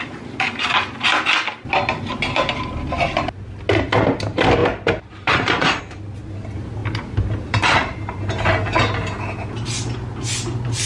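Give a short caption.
Freshly washed coffee machine parts being dried with paper towels and handled at a stainless-steel sink: rubbing and rustling of the towel, with many clattering knocks of plastic and metal parts being picked up and set down.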